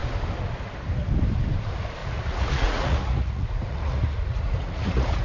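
Small beach waves washing up on the sand, one surging louder about halfway through, with wind buffeting the microphone as a constant low rumble.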